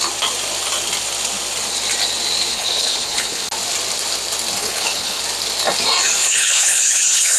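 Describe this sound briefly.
Bell pepper strips, green onions and garlic sizzling in hot oil in a nonstick skillet, with tongs clicking and scraping against the pan as the vegetables are tossed.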